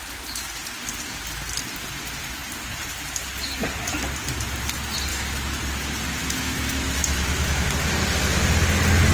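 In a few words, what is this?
rain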